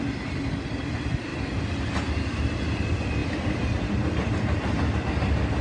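Intermodal freight train cars loaded with containers and trailers rolling past: a steady rumble of wheels on rail, with one sharp click about one and a half seconds in.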